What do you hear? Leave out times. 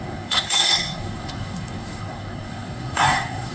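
Metal spoon clinking against a glass mixing bowl.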